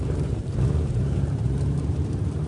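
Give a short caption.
A vehicle engine under loud rushing noise.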